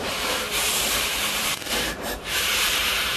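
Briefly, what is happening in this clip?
Sanding the cast-iron body of a Monarch 10EE lathe. An electric random orbital sander with a vacuum hose attached runs with a steady whine.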